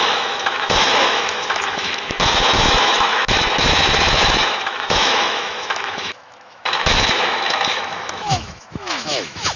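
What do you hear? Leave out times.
Rapid, near-continuous bursts of automatic gunfire.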